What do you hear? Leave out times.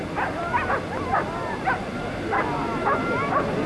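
Greyhounds barking and yelping excitedly in a run of short, sharp calls.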